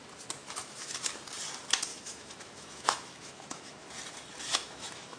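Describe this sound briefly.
Tissue-foil origami paper crackling and crinkling as it is folded and creased by hand, in scattered crisp crackles.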